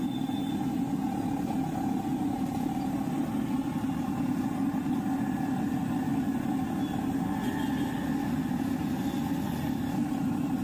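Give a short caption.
A large kadai of samosas deep-frying in hot oil.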